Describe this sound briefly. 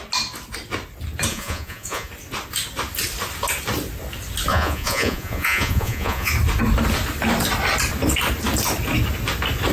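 Eating sounds of two people: chewing and slurping, with spoons and chopsticks clicking irregularly against bowls and a pan.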